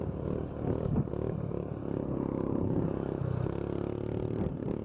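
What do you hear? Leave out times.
Baja Warrior mini bike's 196cc single-cylinder engine, fitted with a homemade bent-pipe tailpipe, running while the bike is ridden.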